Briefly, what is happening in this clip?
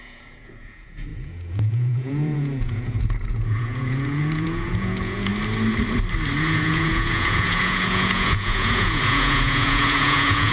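Opel Kadett engine heard from inside the car.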